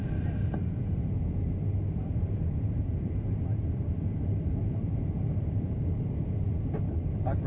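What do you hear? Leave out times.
Steady low rumble in an Airbus A320 flight deck as the airliner taxis, from its idling engines and cockpit airflow.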